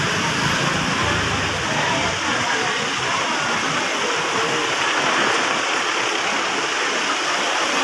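Steady rushing background noise of a crowded venue, with a faint hubbub of many people.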